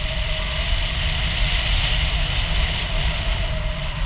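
Airflow rushing over the camera in paragliding flight: a steady hiss with low wind rumble, and a faint steady whistle underneath.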